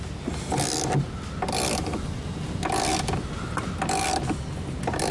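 3/8-inch ratchet with a 13mm socket clicking in short strokes, about five in all at roughly one a second, running a grab-handle mounting bolt in before it is tightened down.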